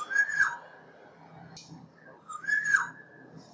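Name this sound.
oriole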